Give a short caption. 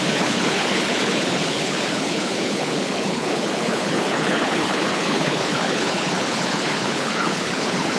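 Surf breaking on a sandy beach: a steady rush of waves washing in.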